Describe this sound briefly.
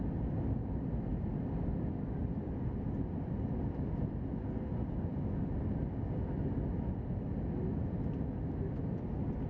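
Steady low rumble of airflow and engines heard inside the passenger cabin of an Airbus A321 airliner on its descent.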